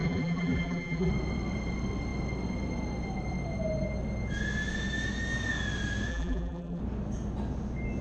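JR Kyushu 303 series electric train pulling in and braking to a stop, its motor whine falling in pitch as it slows. About four and a half seconds in there is a brief high, wavering squeal lasting a couple of seconds as it comes to a halt.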